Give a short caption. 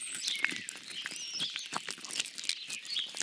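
A dense chorus of small songbirds chirping and singing, with many short calls overlapping without a break, and scattered sharp ticks among them.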